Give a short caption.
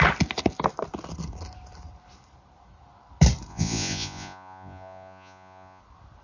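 Steel pétanque boules being shot in practice.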